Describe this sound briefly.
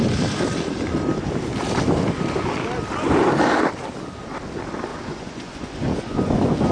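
Wind buffeting the microphone in uneven gusts.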